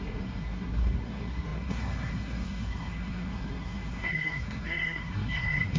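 Diesel engine of a MAN A95 city bus idling, heard from inside the cabin, with a short hiss about two seconds in. From about four seconds in, a warning beep sounds over and over, about one and a half beeps a second, typical of the bus's door-closing alarm.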